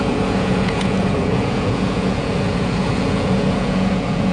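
Newly installed dual auxiliary electric condenser fans running steadily behind a Suzuki DA17's grille, a constant rush of air with a steady hum, pulling air inward through the condenser. A brief click sounds about a second in.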